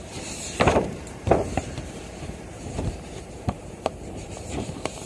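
Handling noise: scattered knocks, rubs and rustles as the recording phone is touched and moved, loudest about a second and one and a half seconds in.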